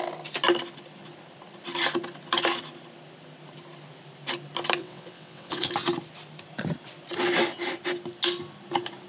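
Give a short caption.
Scattered light clicks and knocks of a metal wing nut and bolt being handled and tightened, and of the wooden rip fence being moved on the plywood saw table, over a faint steady hum.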